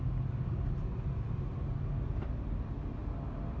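Tour bus heard from inside, moving: a steady low engine hum with road noise.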